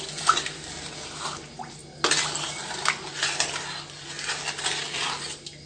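Wooden spoon stirring orange juice and sugar in a stainless steel pot: the liquid sloshes and the spoon knocks against the pot now and then. The stirring works the sugar into the juice before it is cooked into jam.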